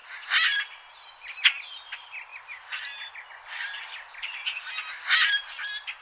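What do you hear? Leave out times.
Common grackles calling: a continuous chatter of overlapping calls.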